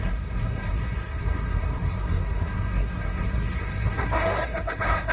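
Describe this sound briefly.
Diesel tractor engines rumbling as tractors drive past in procession.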